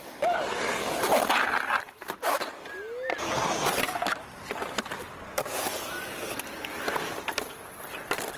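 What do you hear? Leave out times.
Skateboard wheels rolling over a concrete bowl, a steady rumble broken by several sharp clacks of the board and trucks hitting the concrete.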